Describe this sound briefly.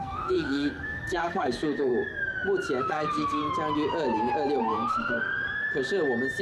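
An emergency vehicle's siren wailing.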